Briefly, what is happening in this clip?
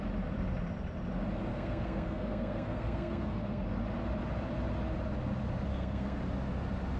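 Diesel engine of a new Eicher truck idling steadily.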